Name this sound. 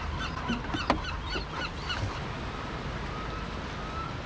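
seabird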